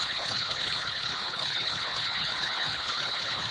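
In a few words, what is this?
motorcycle engine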